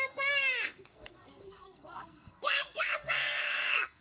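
Children's loud wordless vocalising: a high shout that falls in pitch over about a second, then near the end two short yells and a longer harsh scream.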